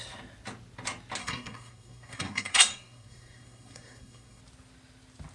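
Clicks and knocks from a manual treadmill's steel frame and pull-pin incline knob being handled and moved, with the sharpest knock about two and a half seconds in, then a quieter stretch.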